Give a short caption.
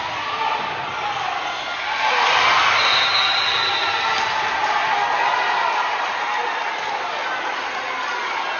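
Basketball game in a gymnasium: a ball being dribbled on the court, with indistinct voices of players and spectators echoing in the hall.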